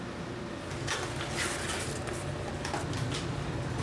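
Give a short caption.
Cardboard box being opened by hand: flaps rustling and knocking in a few short bursts, over a steady low hum.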